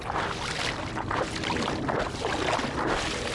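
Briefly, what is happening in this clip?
Sea water splashing and slapping against the nose of a stand-up paddleboard as it moves through light chop, in many short, irregular splashes.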